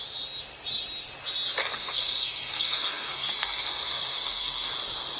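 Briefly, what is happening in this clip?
Summer cicadas droning in a steady high chorus.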